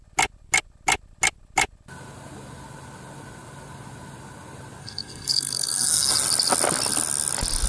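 A few sharp clicks in quick succession. Then, from about five and a half seconds in, a fishing reel's line clicker buzzes for several seconds as line is pulled off: a carp taking the bait and running.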